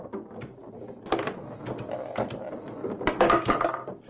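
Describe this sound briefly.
Foosball table in play: a fast, dense clatter of spun rods and plastic players knocking the ball.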